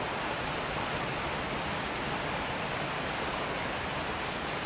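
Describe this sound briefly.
Steady rushing of a shallow rocky river flowing over stones, an even hiss of water.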